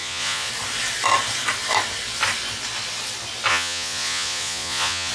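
Chicken and shredded vegetables sizzling in a hot metal wok while they are stir-fried with a wooden spatula, with about five sharp knocks and scrapes of the spatula against the wok.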